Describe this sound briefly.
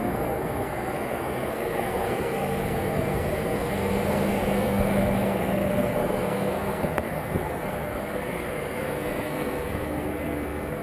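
Wind and road noise on a camera mounted on a moving bicycle.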